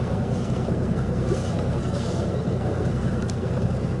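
Boat's outboard engine idling along at slow speed: a steady low hum with an even rush of wind and water over it.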